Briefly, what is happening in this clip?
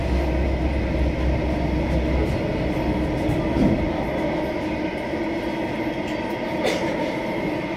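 Delhi Metro train running: a steady rumble with a few faint steady whines.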